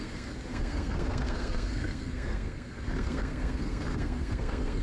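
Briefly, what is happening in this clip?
Mountain bike riding fast down a dirt downhill trail: wind buffeting the action camera's microphone, with tyre roar and the bike clattering over rough ground in many short knocks.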